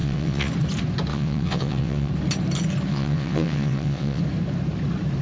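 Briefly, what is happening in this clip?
Boat engine running steadily at trolling speed, a constant low drone, with scattered sharp metallic clicks and rattles of gear being handled.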